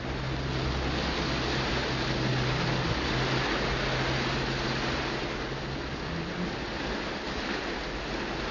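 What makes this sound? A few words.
rain on car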